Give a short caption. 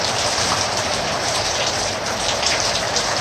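Heavy rain falling steadily, a dense hiss with many close drops ticking.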